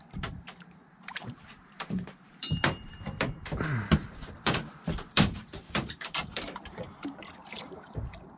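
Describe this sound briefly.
Water splashing and sloshing beside a small boat as a hooked perch is brought to the side and held in the water, with many short clicks and knocks of the tackle and handling.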